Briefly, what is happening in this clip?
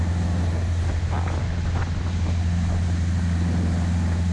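Motorboat engine running steadily at speed, a loud low hum, with wind buffeting the microphone and water rushing past the hull.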